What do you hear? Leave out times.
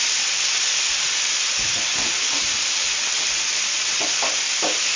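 Spicy marinated pork shoulder sizzling steadily in a hot nonstick frying pan.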